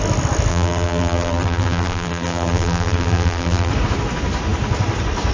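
Motorcycle engine running steadily at low road speed, with wind rushing over the microphone.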